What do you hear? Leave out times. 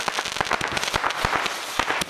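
Sky Lab 25-shot firework cake firing after a single ignition.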